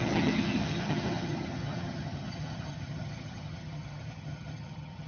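Bangladesh Railway intercity express passenger coaches running along the track, with a rumble of wheels on rail that fades steadily as the train draws away.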